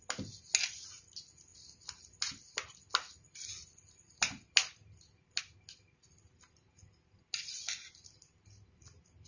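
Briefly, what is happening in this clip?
Kitchen knife chopping soft roasted eggplant on a steel plate: irregular clicks and taps of the blade against the metal, with a few brief scrapes.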